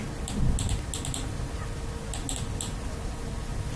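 Computer keyboard keys clicking faintly as a word is typed: a quick run of light key clicks in the first second and a half, then a few more about two and a half seconds in.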